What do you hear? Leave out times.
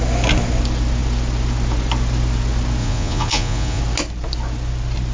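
Scattered sharp clicks and taps of thin wire leads and fingers against the contact pads on an old RCA television's front control panel.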